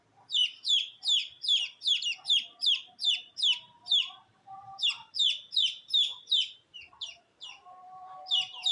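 Aseel chicks peeping: loud, high, repeated peeps, each falling in pitch, about three a second, in runs broken by two short pauses.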